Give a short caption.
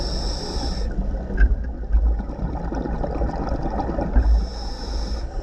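Scuba diver breathing through a regulator underwater.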